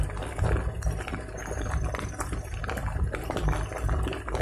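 Wind buffeting the microphone as a steady low rumble, with many scattered light ticks and taps.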